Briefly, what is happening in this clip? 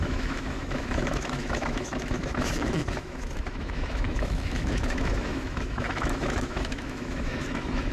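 Mondraker Crafty Carbon R electric mountain bike ridden down a dirt trail: tyres rolling over the ground and the bike rattling and knocking over bumps, under wind buffeting the microphone.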